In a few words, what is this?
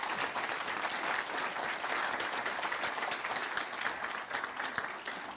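applause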